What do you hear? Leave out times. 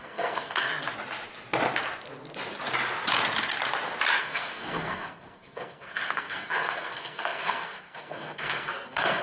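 Backgammon dice and checkers clattering on a wooden board during play.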